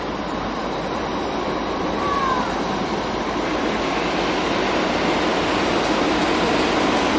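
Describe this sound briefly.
Class 57/3 diesel-electric locomotive.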